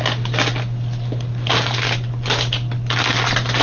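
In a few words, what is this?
chip bag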